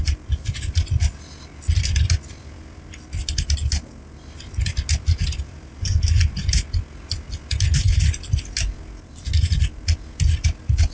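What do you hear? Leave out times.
Computer keyboard typing in fast, irregular bursts of keystroke clicks, sped up.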